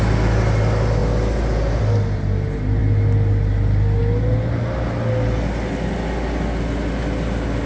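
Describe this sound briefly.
Forklift engine running steadily under load while carrying a heavy machine.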